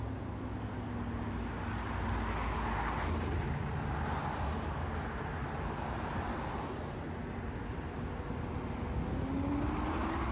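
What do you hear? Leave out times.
Road traffic on a multi-lane road: vehicles passing in swells.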